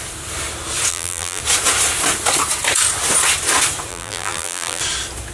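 Handling noises: an irregular string of short clicks, scuffs and rustles as a freshly caught panfish and fishing rod are handled, with a longer rustle a little before the end.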